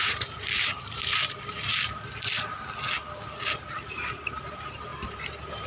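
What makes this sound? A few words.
footsteps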